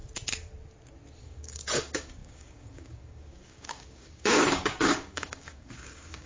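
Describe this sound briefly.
Brown packing tape pulled off the roll in several sharp, ripping pulls.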